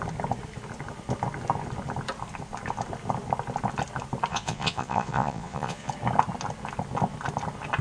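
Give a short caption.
Soy milk heating with sweet potato slices in a stainless saucepan, bubbling and popping in a steady, irregular patter of small pops.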